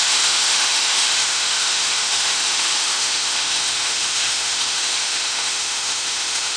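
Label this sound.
frying pan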